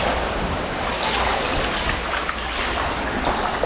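Sea water sloshing and lapping in a narrow sea cave around sea kayaks, with the swish of paddle strokes and a few sharp splashes.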